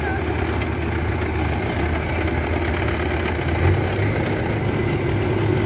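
Swaraj 843 XM tractor's three-cylinder diesel engine running steadily while it pulls a loaded sand trolley.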